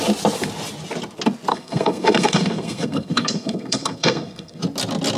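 A small hand tool clicking and knocking against metal inside a Land Rover Freelander's rear door cavity, in an irregular string of sharp clicks, as it works blind at the bolt holding the window glass to the regulator bracket.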